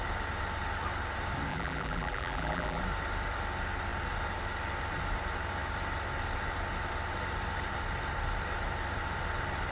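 Steady background noise of a room recording with a thin, constant hum, and no other distinct event.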